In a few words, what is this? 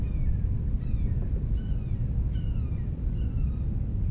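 bird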